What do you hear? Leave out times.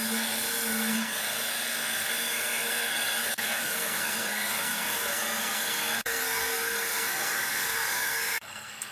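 Pinnacle wood lathe running while the spinning pepper-mill blank is cut and bored: a steady hissing scrape of tool and drill bit in the wood.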